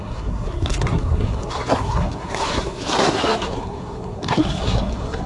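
Black crappie on a stringer splashing and thrashing at the water's surface beside a kayak, loudest about two and a half seconds in, with a few sharp clicks and knocks from handling the catch and tackle.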